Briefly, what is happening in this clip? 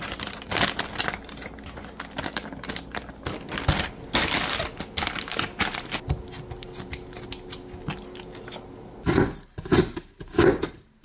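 Wooden spoon stirring and scraping minced garlic into red chilli seasoning in a glass measuring jug.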